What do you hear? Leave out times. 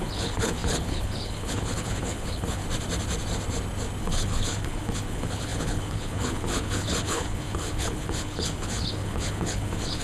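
Wooden graphite pencil scratching across drawing paper in many short, irregular sketching strokes, over a steady low hum.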